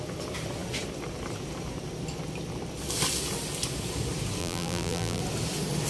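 Pot of sinigang broth bubbling at a boil, with a steady low hum underneath. A brighter hiss comes in about two and a half seconds in, as the pot is filled with kangkong (water spinach) leaves.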